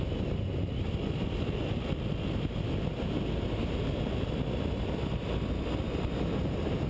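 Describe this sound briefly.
Honda ST1300 sport-touring motorcycle cruising at road speed: a steady, loud rush of wind over the microphone mixed with the V4 engine's drone and tyre noise, with a faint whine that slides up and down in pitch now and then.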